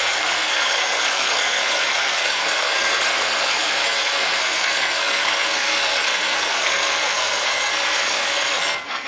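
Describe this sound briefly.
Hydraulic rock drill on a DT1-14 face drilling rig's boom, hammering a drill rod into a rock face with a loud, steady, dense rattle.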